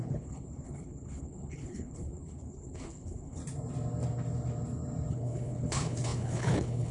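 A steady low hum with faint higher tones running under it, and a brief rustling noise about six seconds in.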